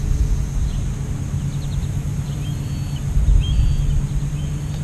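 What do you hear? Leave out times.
Wind rumbling on the microphone, with small birds chirping in short repeated notes and a steady high buzz behind them.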